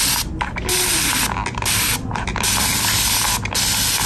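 Trigger spray bottle spraying water onto a wig's hair in repeated short bursts of hiss, about one a second.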